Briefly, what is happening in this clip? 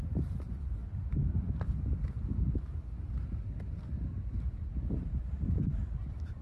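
Wind buffeting the microphone: a low, gusty rumble that rises and falls throughout.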